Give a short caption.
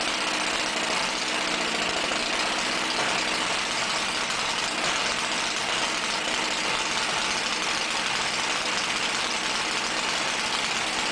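Model air-cooled 90-degree V-twin engine, fitted with two ignition systems, running steadily.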